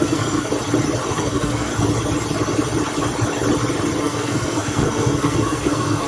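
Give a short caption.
Countertop blender motor running at a steady speed, blending a frozen shake of ice, ice cream and oat milk. It hums evenly with one constant low tone and no change in pitch.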